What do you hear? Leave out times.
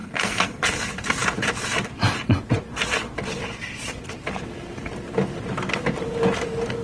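All-in-one printer working: irregular clicks and clacks from its paper feed and print mechanism, with a faint motor hum that comes and goes.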